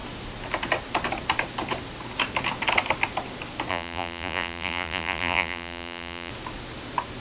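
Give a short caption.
Typing on a computer keyboard: runs of quick key clicks broken by short pauses.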